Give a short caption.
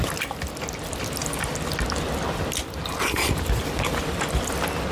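Close-miked eating sounds: fingers squishing and mixing rice with fish curry, along with chewing and lip-smacking. It is a dense, continuous run of wet clicks and smacks.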